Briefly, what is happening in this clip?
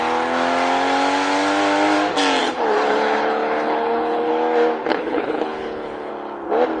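Porsche 986 Boxster flat-six through a SCART sport exhaust.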